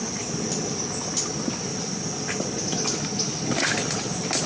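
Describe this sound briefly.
Scattered crackles and rustles as someone steps through dry mangrove twigs and mud.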